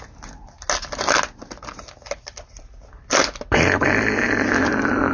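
Trading cards and plastic cello wrappers being handled on a table: small scattered clicks and rustles, then a sharp crackle about three and a half seconds in. After it comes a longer steady rustling noise that slides down in pitch.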